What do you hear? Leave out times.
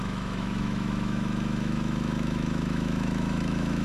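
Firman WH3200iE inverter generator running on propane.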